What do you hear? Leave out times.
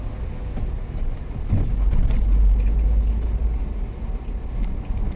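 Steady low rumble of a car's engine and tyres on the road, heard from inside the cabin.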